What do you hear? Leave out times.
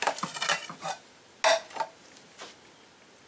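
Metal spatula scraping and clinking against a metal baking sheet while pieces of baked omelet are cut and lifted out. It comes in bursts of scraping with pauses between, and a few sharp clinks.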